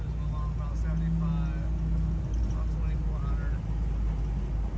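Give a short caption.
Inside the cabin of a 1967 Camaro restomod with an LS3 V8: a steady engine and road drone.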